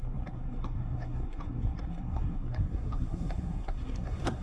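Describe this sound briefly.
Car rolling slowly over packed snow, heard from inside the cabin: a steady low rumble of engine and tyres.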